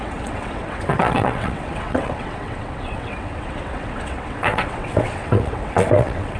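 Scattered light knocks and clicks from hand work on a dock water pipe, a handful of separate strikes over a steady low background noise.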